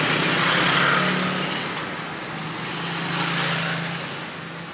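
A motor vehicle engine running with a steady low hum. It swells in loudness twice, then fades.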